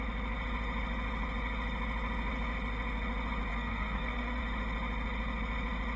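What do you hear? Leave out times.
Kawasaki Ninja 250 parallel-twin motorcycle engines idling steadily, with no revving.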